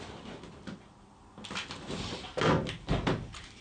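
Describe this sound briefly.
Hand woodworking on a cedar-strip canoe: a small carving chisel scraping and paring the cedar, with irregular knocks and clatter of thin wooden strips being handled. The sounds come in uneven bursts.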